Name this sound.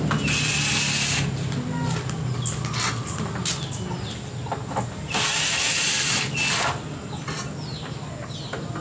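power drill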